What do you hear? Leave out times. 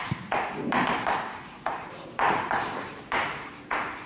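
A board being wiped with an eraser.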